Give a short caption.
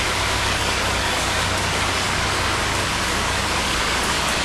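Steady hiss of light rain with rain dripping on concrete close by, over the low rumble of busy traffic on wet roads below that swells and fades as vehicles pass.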